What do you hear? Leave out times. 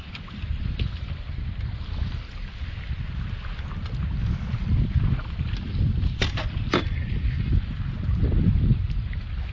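Wind buffeting the microphone on an open fishing boat, an uneven low rumble, with a few faint clicks.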